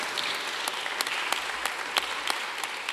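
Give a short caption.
Audience applauding.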